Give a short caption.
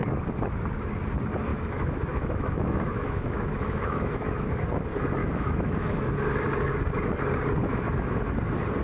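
Wind buffeting the microphone over the rush of water from a boat under way at sea, with a faint steady motor hum underneath.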